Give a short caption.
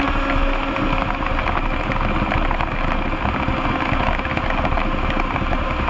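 Pro Boat Blackjack 29 RC speedboat's electric motor whining, its pitch rising and falling with the throttle, over water rushing against the hull.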